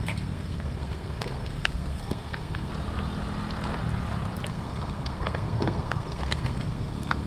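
Deep-frying oil in a wok, sizzling steadily with scattered sharp crackles and pops, as batter-fried baby frogs are lifted out.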